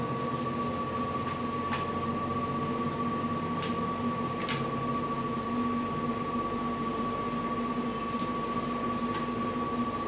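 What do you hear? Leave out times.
Steady machine hum with a constant high-pitched whine, a few faint clicks and taps over it.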